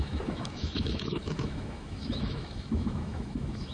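A horse's hooves thudding on a soft sand arena surface, an uneven run of low muffled thumps with a few light clicks.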